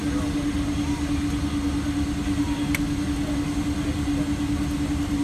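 Steady cabin noise inside a Boeing 777-200 airliner: a constant low rumble of engines and airflow with a steady hum, and one small click about two and a half seconds in.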